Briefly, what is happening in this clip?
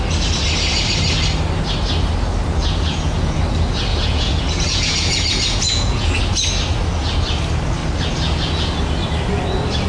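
Outdoor summer ambience: wild birds chirping.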